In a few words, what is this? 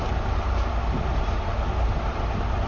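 machine hum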